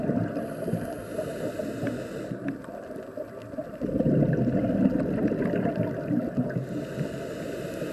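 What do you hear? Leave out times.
Scuba diver breathing through a regulator, heard underwater.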